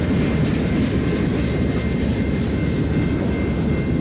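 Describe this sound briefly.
Freight train passing close by: a loud, steady rumble of railcars and their wheels rolling over the rails.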